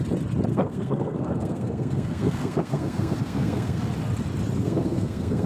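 Continuous rush of wind buffeting a moving phone microphone, mixed with the steady rumble of inline-skate wheels rolling on asphalt.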